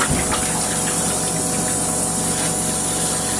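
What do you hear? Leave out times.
Water running from a shower hose over a wet poodle's coat and splashing into a grooming tub.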